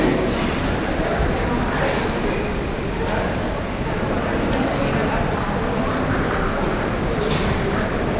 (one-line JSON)
{"title": "Airport Marrakesch-Menara - security zone", "date": "2014-03-01 10:55:00", "description": "security zone, before the checks\n(Sony D50, OKM2)", "latitude": "31.60", "longitude": "-8.03", "timezone": "Africa/Casablanca"}